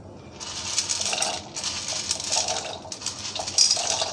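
Dry macaroni pasta dropped by hand into a pot of warm water, the pieces pattering and splashing in. This comes in several spurts, starting about half a second in.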